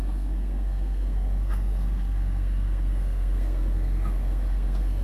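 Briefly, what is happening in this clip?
Car engine idling, a steady low rumble heard from inside the cabin.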